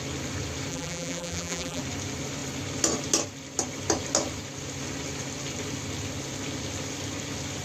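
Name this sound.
ladle stirring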